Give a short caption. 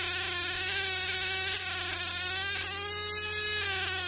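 Handheld drill spinning a foam-backed sanding disc against hard mastic wood.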